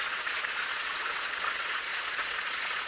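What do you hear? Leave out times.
Marinated chicken pieces sizzling steadily in hot oil in a frying pan as they brown, a dense crackling hiss.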